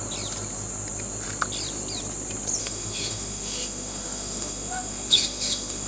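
Outdoor forest ambience: a steady high-pitched insect drone with scattered short bird chirps, and a louder run of bird calls about five seconds in.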